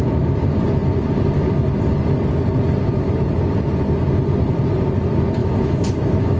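Tugboat's diesel engine running steadily, a loud, even low rumble heard from the deck right by its exhaust stacks.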